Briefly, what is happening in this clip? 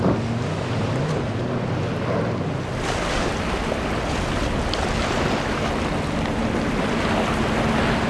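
Outboard motors running on boats crossing choppy water, with waves splashing and wind noise on the microphone.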